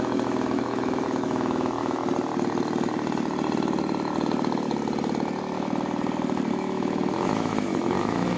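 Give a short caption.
DLE 20cc single-cylinder two-stroke gas engine on a model aircraft, running with its propeller.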